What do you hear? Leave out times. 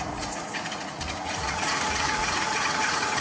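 Electric stand mixer running, its wire whisk beating butter, sugar and salt to cream them until fluffy.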